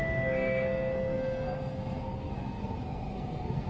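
Siemens C651 train's GTO-VVVF inverter and traction motors whining inside the carriage, with several steady tones that switch in and out over the rumble of the wheels on the rails.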